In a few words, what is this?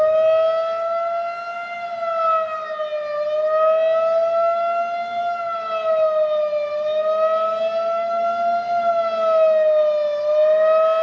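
warning siren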